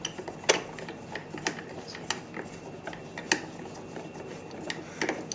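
Irregular small clicks and taps of hands working the two thumb screws loose on a Buon Vino Mini Jet wine filter and handling its plastic housing.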